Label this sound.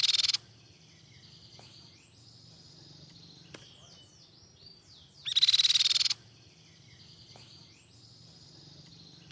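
babbler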